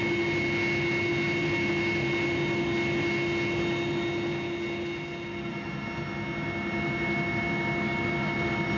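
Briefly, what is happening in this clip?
Mi-8 helicopter's turbine engines and rotor heard from inside the cabin: a loud, steady drone with several high whining tones held over it, dipping slightly in level a couple of times.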